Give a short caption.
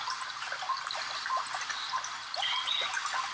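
A small mountain stream running and trickling, a steady hiss of water with scattered gurgles.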